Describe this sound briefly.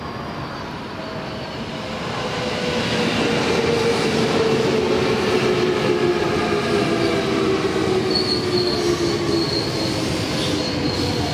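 Keikyu electric train running along the platform.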